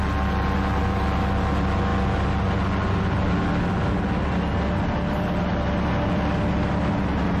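Tandem paramotor trike's engine and propeller running at full power through the takeoff run, a loud, steady drone.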